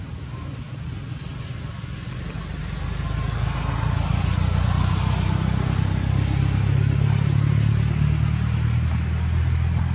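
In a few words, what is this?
vehicle engine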